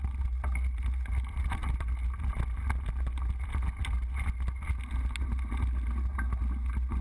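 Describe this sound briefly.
Wind buffeting the microphone of a camera riding along on a mountain bike on a dirt trail: a loud, steady low rumble, with a few sharp clicks and rattles as the bike goes over bumps.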